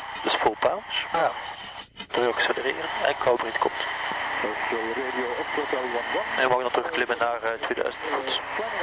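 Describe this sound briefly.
Voices talking over the headset intercom of a light aircraft in flight, with steady engine and cabin noise running underneath.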